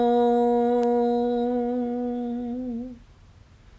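A woman chanting Om, holding the hum on one steady pitch; it wavers slightly and stops about three seconds in.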